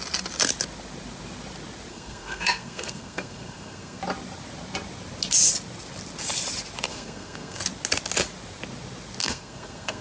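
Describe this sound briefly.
Close-up crafting sounds as metal tweezers lift stickers off sticker sheets and press them onto a pink tin box: scattered sharp clicks and taps, with a few short crackly peels and rustles of the sheets.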